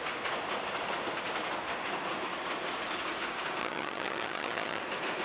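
New York City subway train running past, its steel wheels clattering over rail joints in a steady rumble with many quick clicks.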